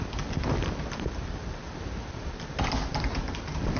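Computer keyboard keys being typed quietly as a password is entered: a run of faint keystroke ticks, with one sharper, louder click a little under three seconds in.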